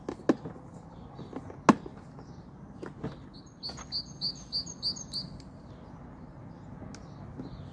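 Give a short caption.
Scattered sharp clicks and taps of screws and a screwdriver against a plastic mower housing as a motor is screwed back into place.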